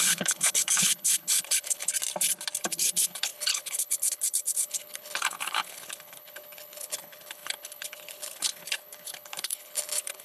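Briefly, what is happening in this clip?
Steel notched trowel scraping and combing thinset mortar across a concrete floor.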